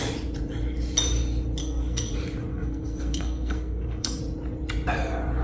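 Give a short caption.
Someone eating instant ramyun noodles: irregular slurps and sniffs.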